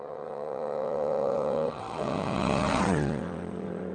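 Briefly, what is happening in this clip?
A car drives past at speed.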